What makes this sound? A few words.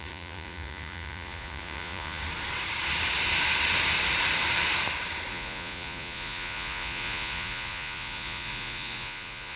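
wind noise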